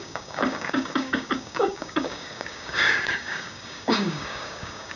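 A person laughing softly in a quick run of short breathy giggles, then a sharp click about three seconds in and one more falling laugh shortly after.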